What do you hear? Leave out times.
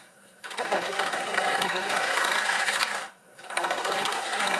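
A half-inch bowl gouge cuts into a wet green cherry bowl spinning on a wood lathe, hollowing out the inside.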